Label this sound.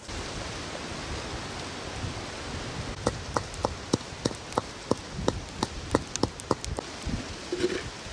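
mortar and pestle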